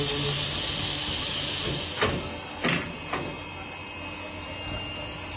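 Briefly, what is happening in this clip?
Automatic disc cold saw's circular blade cutting through a solid round steel bar with a loud, steady hiss.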